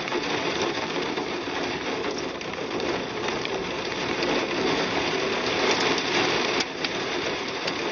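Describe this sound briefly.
Steady rain falling on a corrugated metal roof, a dense patter of drops.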